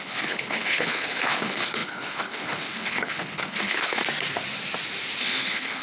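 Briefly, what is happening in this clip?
A sheet of paper rustling and crinkling in the hands as it is folded into a paper plane, with irregular sharp crackles as the folds are made and pressed.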